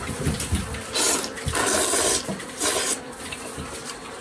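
A person eating noodles from a bowl: a few short, soft slurps, the strongest about two seconds in, with quiet chewing between.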